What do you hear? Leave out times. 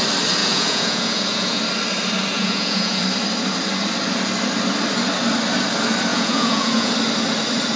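Robot vacuum cleaner running: the steady whir of its suction fan and brushes as it drives across the floor, swelling a little now and then, with faint high tones that rise and fall at times.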